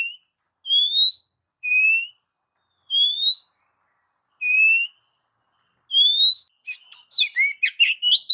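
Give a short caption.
Oriental magpie-robin (kacer) singing. It opens with a rapid run of varied notes.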